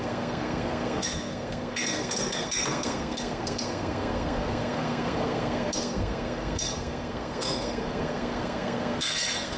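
Sharp metallic clinks and taps of steel tooling being handled and adjusted at a metal lathe, bunched around one and a half to two and a half seconds in and again near the end, over a steady low hum.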